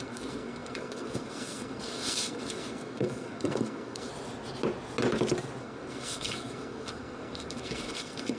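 Patterned scrapbook paper rustling and crinkling as a paper envelope is unfolded and refolded by hand on a tabletop, with several light taps and knocks, the loudest cluster a little over halfway through.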